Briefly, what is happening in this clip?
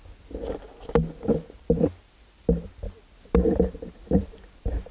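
Muffled knocks and sloshing thuds in the water, picked up by an underwater camera being bumped and jostled.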